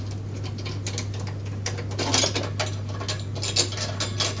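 A metal wing nut being turned by hand onto the bolt of a lawn mower's folding-handle joint, giving irregular light metallic clicks and scrapes, busiest a little past two seconds in. A steady low hum runs underneath.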